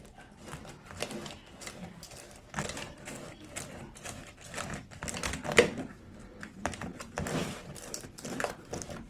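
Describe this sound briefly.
Thin clear plastic lids being fitted onto disposable aluminium foil pie pans: irregular crinkling and clicking of plastic and foil as the rims are pressed together.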